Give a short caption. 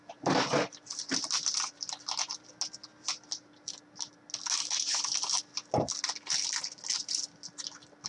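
Foil wrapper of a trading-card pack crinkling and crackling as it is torn open and handled, mixed with small clicks of cards being handled.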